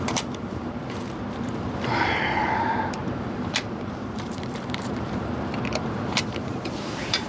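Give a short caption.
Steady hum of indoor range ventilation, with scattered clicks and plastic rustling as loose rifle cartridges are handled from a plastic bag.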